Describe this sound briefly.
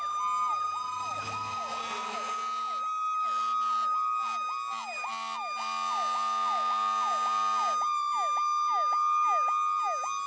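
Several fire-apparatus sirens sounding at once. Slow wails sweep up and down over one another, joined by a fast yelp.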